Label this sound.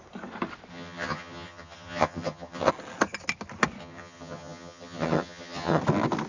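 ladder footsteps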